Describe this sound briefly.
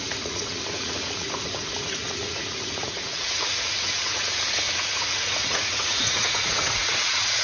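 Shingara (samosas) deep-frying in oil in a wok.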